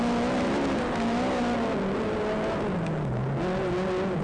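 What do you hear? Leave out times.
Speedway race car engine accelerating.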